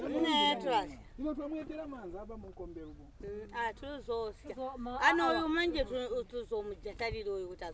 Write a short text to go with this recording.
Mugande, Zubo's project officer describes where we are and introduces us to the Tuligwasye Women Group who are working at this site maintaining a garden during the rainy season. Zubo Trust recently assisted the women in the construction of a pond for fish farming. Zubo Trust is a women’s organization bringing women together for self-empowerment.